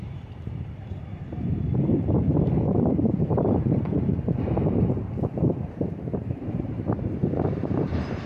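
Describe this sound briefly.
City street ambience with traffic.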